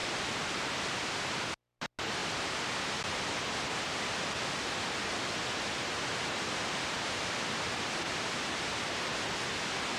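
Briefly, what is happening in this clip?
Steady hiss of analog television static: white-noise snow with no picture or programme sound.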